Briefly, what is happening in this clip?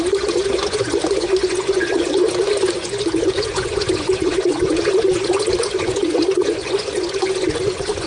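Small fountain jet in a koi pond splashing steadily into the water, a continuous bubbling trickle.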